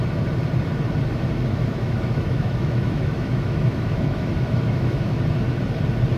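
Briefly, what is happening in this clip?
Automatic tunnel car wash machinery heard from inside the car's cabin.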